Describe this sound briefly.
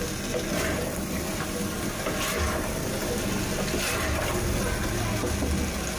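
Potatoes and masala sizzling as they fry in oil in a clay pot, while a wooden spatula stirs and scrapes them in irregular strokes.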